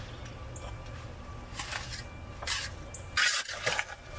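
A trowel scraping wet concrete out of a metal wheelbarrow and packing it into a trench beside a channel drain: a few short scrapes, the loudest about three and a half seconds in, over a low steady hum.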